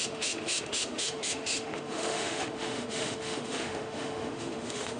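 A cloth rubbing over a guitar's fretboard and frets, wiping off metal polish. It starts as quick back-and-forth strokes, about four a second. After about two seconds it turns into softer, steady wiping.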